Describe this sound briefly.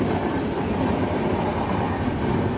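Passenger coaches of an express train running past on the track, with a steady loud rumble of wheels on rail and the clickety-clack of the wheels going over rail joints.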